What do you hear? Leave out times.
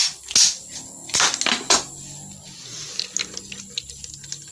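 Snail shells clicking and knocking in gloved hands while slime is squeezed from them over a plastic bucket.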